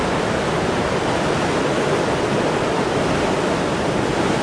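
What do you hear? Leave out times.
Heavy ocean surf surging and breaking into a narrow rocky inlet, with seawater pouring back off the rock ledges in cascades; a continuous, steady wash of churning water.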